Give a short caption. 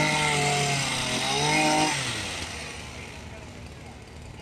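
Small petrol engine of a hedge trimmer revving in about five bursts, its pitch climbing, holding and dropping back with each squeeze of the throttle, and settling to a low idle between them, as the bushes are cut.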